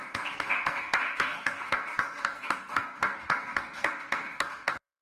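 Small audience applauding at the end of a talk, one nearby pair of hands clapping at about four claps a second over the others; it cuts off suddenly about four and a half seconds in.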